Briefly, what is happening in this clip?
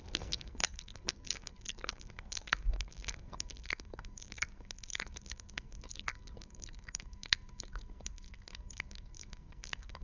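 Close-miked ASMR clicking and crackling.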